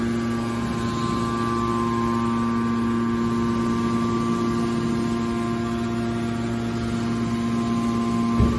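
Hydraulic scrap-metal baler running, a steady hum with several constant tones, with one short thump near the end.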